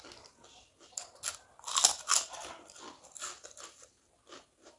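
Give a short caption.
Close-up chewing and crunching of fresh lettuce leaf with noodles.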